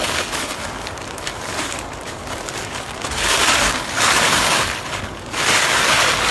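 Plastic garbage bag rustling and crinkling as it is unfolded and shaken open, with louder flapping swishes about three and a half seconds in and again near the end.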